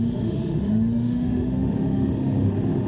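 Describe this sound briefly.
Chevrolet-powered jet boat engine running at speed.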